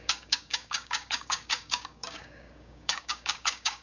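Wire balloon whisk beating a thin liquid of yeast milk, egg and melted butter in a glass bowl, the wires clicking against the glass about five times a second, with a short pause about two seconds in.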